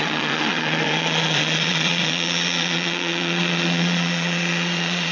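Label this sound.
jet engine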